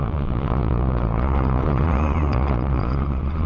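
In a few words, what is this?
wind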